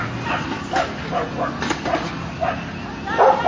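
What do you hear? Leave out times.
Dog barking in short, sharp yips, repeated in clusters several times, while running an agility course.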